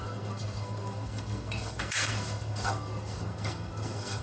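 A spatula stirring and scraping besan roasted in ghee around a metal kadhai, with soft scrapes and one sharp knock of the spatula on the pan about two seconds in, over a steady low hum.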